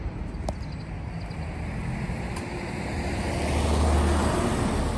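A car passing by: tyre and engine noise rises to a peak about four seconds in, then fades.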